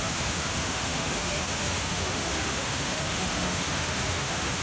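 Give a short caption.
Trevi Fountain's water cascading over its travertine rocks into the basin: a steady, unbroken rush of splashing water.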